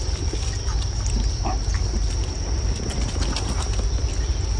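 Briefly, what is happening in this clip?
Steady high-pitched insect drone in forest undergrowth, with scattered sharp clicks and a few short squeaks as young macaques eat mango.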